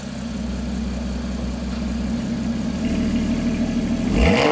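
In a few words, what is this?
car exhaust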